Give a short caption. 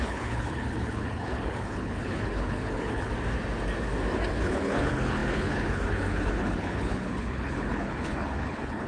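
City street traffic: passing vehicles making a steady rumble.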